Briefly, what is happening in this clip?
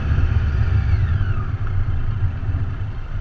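Triumph Tiger adventure motorcycle's three-cylinder engine running under way on a rough gravel track, with a heavy low rumble. Its pitch rises and falls with the throttle.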